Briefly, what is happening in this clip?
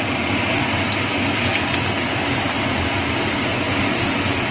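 Kitchen range hood extractor fan running steadily and noisily, a constant low hum.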